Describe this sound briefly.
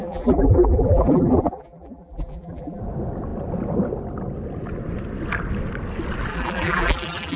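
Seawater surging and sloshing over a mussel-covered shoreline rock, with gurgling as the wash drains back.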